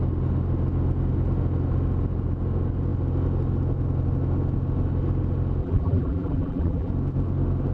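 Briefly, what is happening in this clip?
BMW R nineT Racer's 1170 cc air/oil-cooled boxer twin running under way at moderate revs, a steady low drone.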